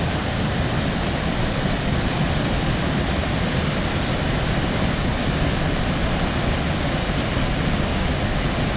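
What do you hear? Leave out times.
Steady rush of whitewater pouring through a dam's spillway gates and churning over the rocks below.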